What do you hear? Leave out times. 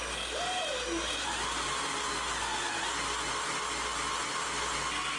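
Electric drill running steadily as a 5/16-inch twist bit bores through a cured epoxy resin casting, its pitch shifting a few times.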